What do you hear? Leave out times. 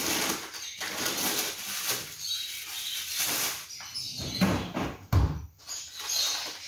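Fridge freezer drawer being slid open and shut while things are taken out of it: a run of noisy scrapes and rustles with a few knocks.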